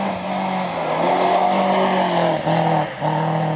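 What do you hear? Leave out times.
Rally car engines at full throttle on a gravel special stage, passing at speed. The engine pitch climbs and drops with gear changes.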